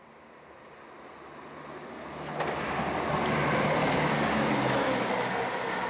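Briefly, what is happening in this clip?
A train passing on the railway.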